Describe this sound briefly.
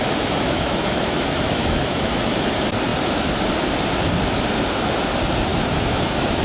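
Waterfall: a steady, dense rush of falling water.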